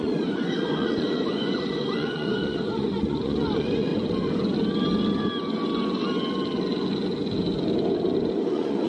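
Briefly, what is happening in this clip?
Riders screaming and yelling on a flipping, spinning thrill ride, many short rising and falling cries over a steady low rush of ride noise.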